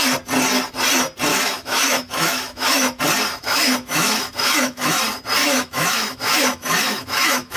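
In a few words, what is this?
hand saw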